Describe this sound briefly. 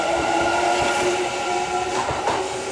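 Kintetsu limited express electric train accelerating out of the station: its whine of several tones climbs slowly in pitch as it gathers speed, with wheel and rail noise. It fades a little as the last car passes.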